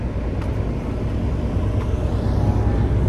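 Steady low rumble of motor traffic and vehicle engines, getting a little louder toward the end.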